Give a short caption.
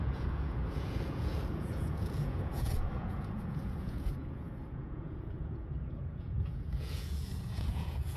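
Low steady rumble.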